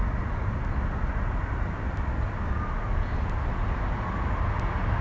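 Steady outdoor background noise with a low rumble from distant road traffic, with a few faint ticks.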